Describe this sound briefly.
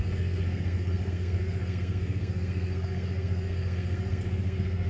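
A fishing boat's engine running steadily, a low, even hum.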